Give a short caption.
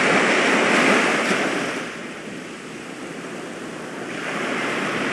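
Ocean waves washing in and receding.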